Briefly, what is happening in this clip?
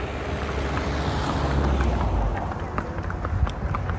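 Pony hooves clip-clopping on a brick path in irregular sharp clicks.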